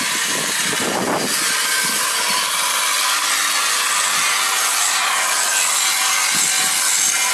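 A power tool abrading the painted metal of an armoured vehicle to strip off painted markings: a steady, harsh scraping hiss.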